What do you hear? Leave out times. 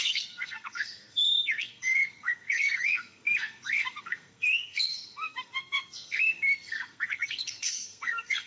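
A flock of budgerigars chattering.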